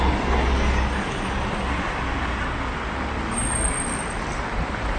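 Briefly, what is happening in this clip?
Steady traffic noise of a busy city street, cars going by with a low rumble.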